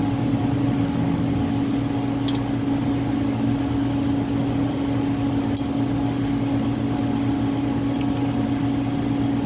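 Steady low hum of a powered-up CNC lathe standing idle, with two sharp metal clicks while the chuck is turned by hand and adjusted with an Allen key: a faint tick about two seconds in and a louder click about five and a half seconds in.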